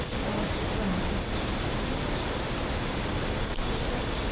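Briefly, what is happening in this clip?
Small songbirds calling.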